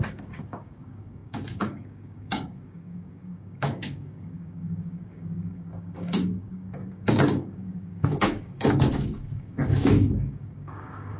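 A cat's claws catching on a window insect screen as it climbs and hangs on the mesh, the screen and its frame giving irregular sharp clicks and knocks.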